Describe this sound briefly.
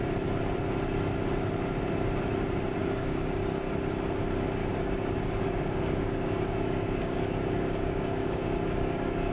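Goggomobil's small two-stroke twin engine running steadily at cruising speed, heard from inside the cabin together with road noise.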